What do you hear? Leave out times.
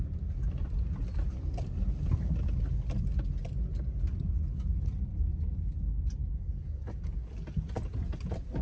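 Low, steady rumble of a car driving over rough unpaved roads, heard inside the cabin.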